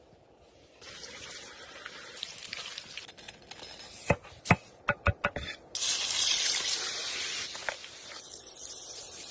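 A cleaver chopping raw potato into sticks on a wooden board, about seven quick chops, followed by a loud steady sizzle of food frying in a hot pan.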